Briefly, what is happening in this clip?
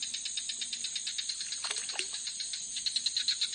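Night insects calling.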